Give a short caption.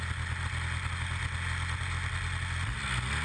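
Nitro glow engine of a Big Stik 60 RC airplane running close to the onboard camera while the plane taxis.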